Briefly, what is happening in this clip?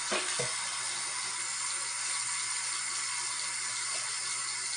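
A toothbrush scrubbing briefly and a couple of knocks.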